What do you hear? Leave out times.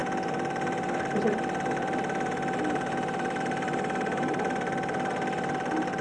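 Super 8 film projector running, a steady mechanical whir with a constant hum that holds unchanged throughout.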